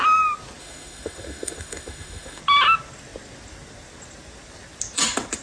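A very young kitten mewing twice, two short high calls about three seconds apart, the first rising in pitch and then holding steady. Shortly before the end there is a brief patch of soft clicking and rustling.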